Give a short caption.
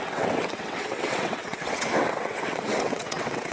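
Footsteps crunching in snow and bare branches scraping and rustling against jackets, an irregular run of crunches and crackles.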